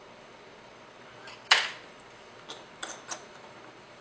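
A single sharp click a little under two seconds in, then a few fainter ticks, from small metal tools being handled at a fly-tying vise.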